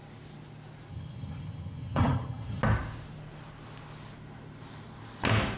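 Metal baking sheet set down on a wooden table by an oven-mitted hand: three sharp clunks, two close together about two seconds in and a louder one near the end.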